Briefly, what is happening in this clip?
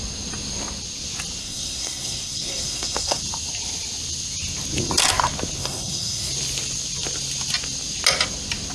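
Occasional sharp clicks and light metal knocks of an Allen key working the 5 mm bolts on the oil-line clip of a motorcycle engine.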